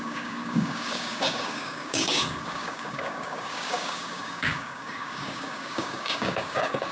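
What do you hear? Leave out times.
Scattered knocks, taps and rustles of belongings being handled and packed into a backpack.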